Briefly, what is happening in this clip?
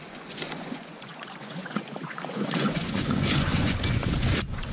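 Shallow stream water splashing as a small rainbow trout is let go from the hands.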